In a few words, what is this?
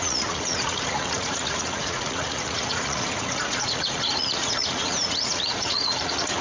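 river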